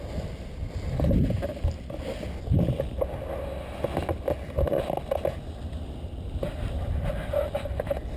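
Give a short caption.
Wind buffeting a camera microphone.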